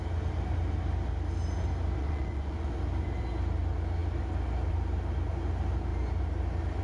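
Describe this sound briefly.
Cab of a JR Freight DF200 diesel-electric locomotive rolling slowly through a freight yard, its engine running with a steady low drone.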